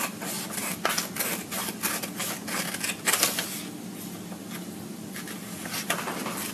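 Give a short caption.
Scissors cutting through paper in many short, irregular snips, sometimes in quick runs, as a drawn top-hat shape is cut out.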